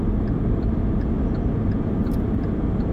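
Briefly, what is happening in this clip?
Car cabin noise while driving: a steady low rumble of engine and road noise.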